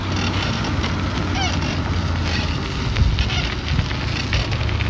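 Wind rumbling on a phone microphone while riding a bicycle, with the tyres rolling over a gravel shoulder and small crunching clicks from about three seconds in.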